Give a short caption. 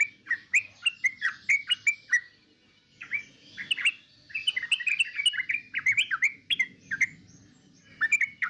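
Yellow-vented bulbul (trucukan) singing.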